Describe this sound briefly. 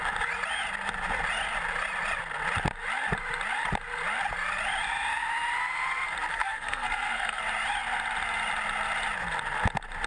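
Electric Traxxas Slash 4x4 RC truck heard from a camera mounted on it: a motor and gear whine that rises and falls with the throttle over steady tyre noise on dirt. A few sharp knocks break in along the way.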